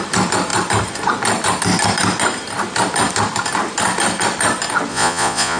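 A spoon stirring cake batter in a glass bowl: quick, repeated clicks and scrapes of the spoon against the glass, several a second.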